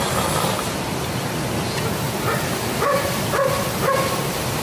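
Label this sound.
chopsticks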